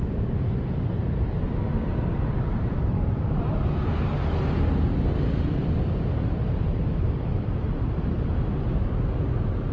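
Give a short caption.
Steady rumble of a motor scooter riding through dense motorbike traffic, heard from the moving bike: its engine, road noise and wind on the microphone, with other motorbikes swelling past now and then.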